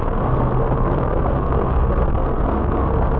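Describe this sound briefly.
Car driving at a steady speed, heard from inside the cabin through a dashcam's built-in microphone: continuous engine and road noise.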